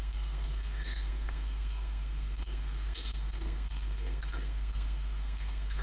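Computer keyboard being typed on: irregular, light key clicks as a short phrase is entered, over a steady low electrical hum.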